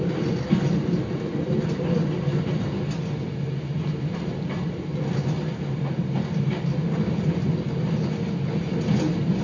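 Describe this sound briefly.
Hakone Tozan Railway electric train running on the mountain line, heard from inside the driver's cab: a steady rumble of wheels on rails and running gear.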